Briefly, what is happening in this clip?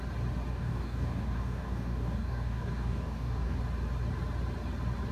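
Steady low mechanical hum of room equipment, with a faint high steady tone above it.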